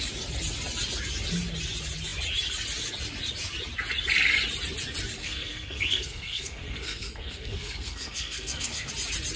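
A flock of budgerigars chattering: a constant mix of many short, high chirps, with a couple of louder calls standing out about four and six seconds in.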